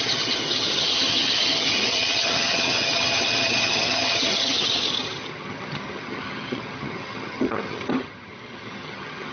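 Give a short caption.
A small lathe spins a ring at a steady hum while the ring is wiped with polishing wax on a cloth.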